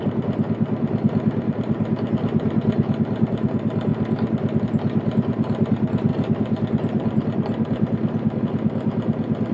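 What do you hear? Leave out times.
Motorboat engine running steadily with an even hum.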